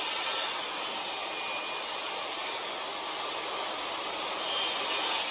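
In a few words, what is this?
noise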